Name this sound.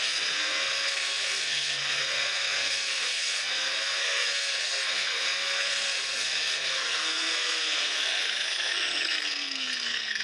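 angle grinder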